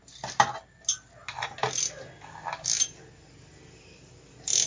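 Irregular sharp metallic clicks and clinks from a socket wrench with a 10 mm socket working the bolts that fasten the housing onto a Pedrollo electric water pump, about eight or nine in all, the loudest a short cluster near the end.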